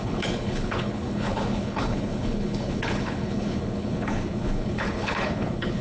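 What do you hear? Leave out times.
Irregular clicks and knocks of gloved hands handling flexible metal conduit and working at a plastic timer enclosure.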